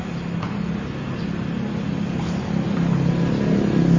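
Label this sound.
vehicle engine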